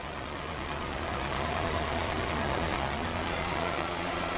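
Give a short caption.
Band sawmill machinery running with a steady low hum.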